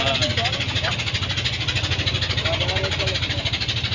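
An engine idling steadily with a fast, even low thudding beat, with faint voices talking in the background.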